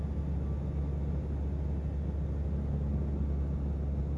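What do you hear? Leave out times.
Ultralight aircraft's piston engine and propeller running steadily in flight, heard from inside the cockpit as a loud, even drone with a low hum under a wash of rushing noise.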